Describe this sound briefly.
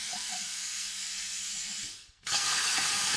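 CNC plasma cutting torch hissing as it cuts sheet metal, in a series of short cuts.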